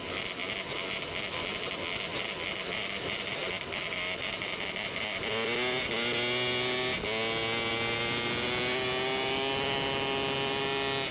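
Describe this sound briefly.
270-class micro sprint car's single-cylinder motorcycle engine, heard from the onboard camera.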